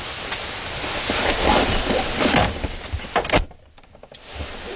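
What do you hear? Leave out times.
Scattered clicks, knocks and rustles of hands handling wiring and tools close to the microphone.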